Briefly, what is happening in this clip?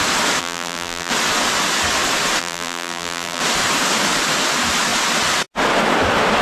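Steady rush of a mountain stream's water cascading over rocks.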